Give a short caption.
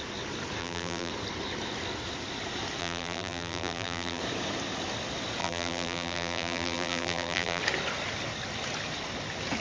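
Steady rush of water at a rocky bank, with a few brief splashes and knocks scattered through it.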